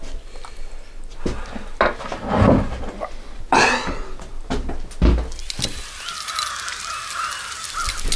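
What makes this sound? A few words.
bird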